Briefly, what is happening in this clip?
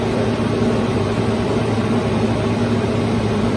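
Steady low mechanical hum with a faint hiss, even throughout, with a couple of faint light ticks late on as fingers handle the cassette deck mechanism.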